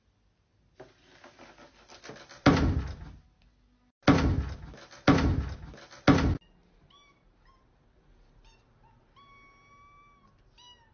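Four loud thumps a second or so apart, then a cat meowing: about five short high meows, one of them held longer.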